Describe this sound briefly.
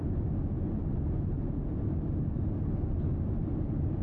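Steady low roar of an airliner cabin in flight, the engines and airflow heard from a passenger seat.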